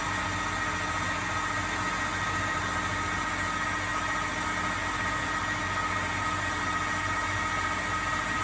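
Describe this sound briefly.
A ProtoTRAK CNC lathe running its spindle at 950 RPM while a carbide insert takes a finish cut along a metal propeller shaft: a steady machine hum with a few constant whining tones.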